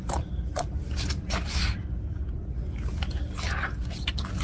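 Sticky, under-activated slime being stretched and squeezed by hand: a run of sharp clicks and pops with two longer squelches as it pulls off the fingers and the table.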